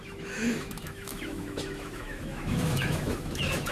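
Chickens clucking in their cages, louder in the last second or so.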